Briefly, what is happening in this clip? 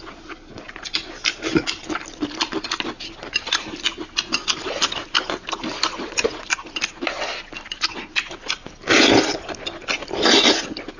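Close-up eating sounds: wide flat noodles being slurped and chewed.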